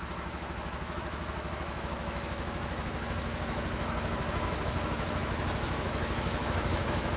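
An engine running steadily with a fast, even throb, under the rushing splash of liquid rubber latex pouring from a pipe through a mesh sieve into a concrete tank. The sound grows gradually louder.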